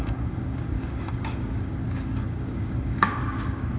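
Check valve number two being slid out of the stainless-steel body of a Watts 957 reduced-pressure backflow preventer and handled, giving faint scrapes and small clicks, with one sharp click about three seconds in, over a steady low hum.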